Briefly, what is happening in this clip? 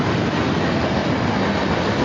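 Freight cars of a mixed freight train rolling past, their steel wheels clattering over the rail in a loud, steady rumble with a constant stream of clicks.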